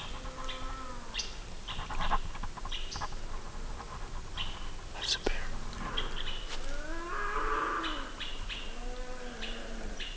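Cow elk mews: short nasal calls that rise and then fall in pitch, repeated several times, with short high chirps over them and a sharp snap about halfway through.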